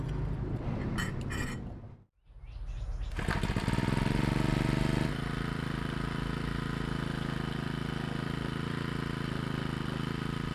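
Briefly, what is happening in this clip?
Petrol brush cutter engine running steadily.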